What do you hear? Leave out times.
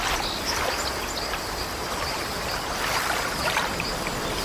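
Ocean surf: a steady wash of breaking waves, with frequent short splashes of water.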